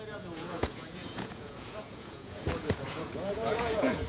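Punches landing in ground-and-pound on the mat: a few separate thuds, one about a second in and two close together near three seconds, under background shouting.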